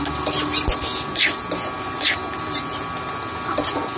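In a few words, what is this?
utensil on wok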